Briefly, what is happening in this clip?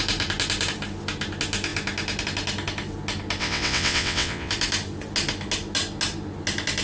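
A knife cutting and scraping through a baked sponge cake's crust, and plastic-gloved hands handling the pieces. It comes as spurts of rapid, crackly clicking.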